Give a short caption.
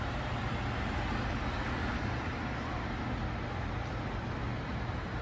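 Steady road traffic noise: cars driving through a wide city intersection, a low engine and tyre rumble that swells and eases slightly as vehicles pass.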